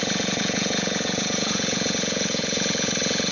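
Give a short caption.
Stihl 070 two-stroke chainsaw idling steadily, with a fast, even pulse.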